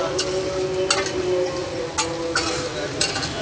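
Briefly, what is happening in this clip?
Tikki and egg mixture frying on a large flat steel tawa griddle: a steady sizzle with sharp metal clacks of the spatula striking the griddle, about seven scattered through, and a steady low hum underneath.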